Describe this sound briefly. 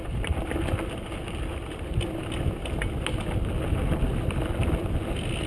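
Mountain bike rolling fast down dirt singletrack: the tyres run steadily over the dirt, with frequent knocks and rattles from the bike and camera mount as it goes over bumps and rocks.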